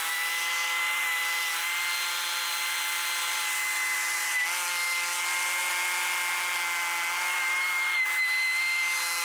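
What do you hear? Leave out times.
Ferris FB3000 stand-on leaf blower running at full throttle: a steady, high-pitched impeller whine over the engine's drone and the rush of air.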